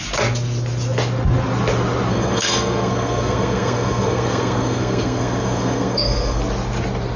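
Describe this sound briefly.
Restroom door latch and knob clicking as the door opens.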